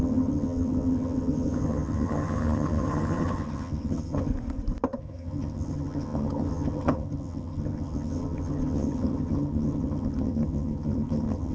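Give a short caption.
Cyclocross bike rolling over grass and sand at about 20 km/h, heard from a camera mounted on the bike. The knobby tyres and frame make a steady rumble and rattle, with wind on the microphone and occasional knocks as the bike bounces over bumps.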